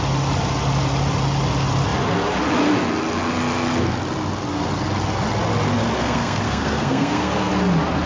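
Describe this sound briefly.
Monster truck engines running loudly at high revs, their pitch rising and falling several times as the trucks accelerate and back off.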